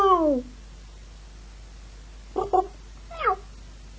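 Vermeulen flute, a straight-blown slide flute, imitating animal calls from the score: a held note that slides down and ends about half a second in, then two short yelps and a quick downward slide near the end, like a meow.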